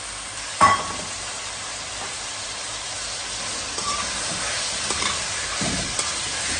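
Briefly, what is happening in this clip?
Cubed raw potatoes frying in oil with onions and tomatoes in an aluminium pot, stirred with a slotted metal spoon.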